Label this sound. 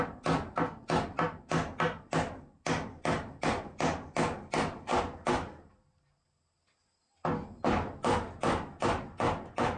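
hammer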